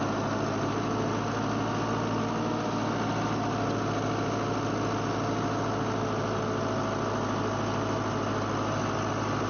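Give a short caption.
Old Case construction tractor's engine running steadily while clearing brush, its pitch dropping and picking back up a few times as the load changes.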